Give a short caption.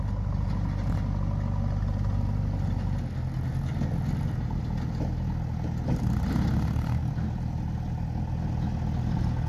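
Diesel engines of tractors and a JCB backhoe loader running steadily. The engine note shifts pitch a few times.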